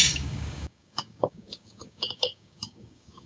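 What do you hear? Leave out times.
Metal measuring spoon clinking and tapping while scooping coconut oil and knocking it into a glass jar of chocolate chips: scattered light clicks.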